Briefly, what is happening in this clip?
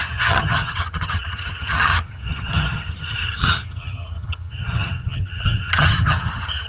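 Dirt bike engine running over rocks.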